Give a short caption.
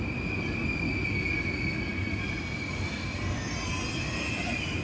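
Thalys PBA high-speed trainset arriving at a platform and rolling slowly past.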